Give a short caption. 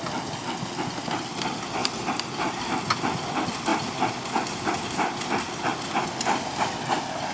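Miniature steam locomotive chuffing as it runs slowly by.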